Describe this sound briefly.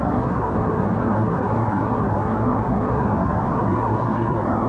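Steady outdoor city ambience: a constant hum of distant traffic, even in level throughout, with a few faint high chirps over it.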